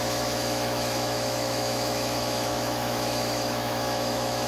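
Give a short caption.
Little Wonder Optimax walk-behind blower running steadily, its small engine and fan blowing pine needles across the ground.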